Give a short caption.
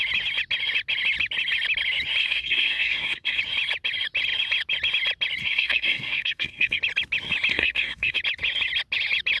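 Kingfisher nestlings in their burrow making a steady, dense stream of high begging calls.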